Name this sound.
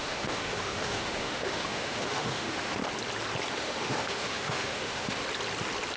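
creek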